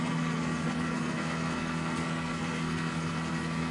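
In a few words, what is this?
race car engine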